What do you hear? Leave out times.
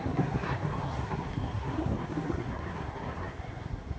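Motorcycle engine running steadily as the bike rides along a concrete road, with road and wind noise.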